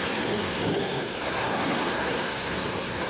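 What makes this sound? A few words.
ocean waves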